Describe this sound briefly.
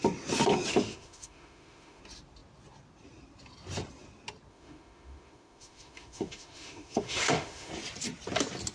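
Irregular clinks, taps and scrapes of hand tools and a gloved hand working on metal and rubber parts in a car's engine bay, in uneven bursts with short quiet gaps.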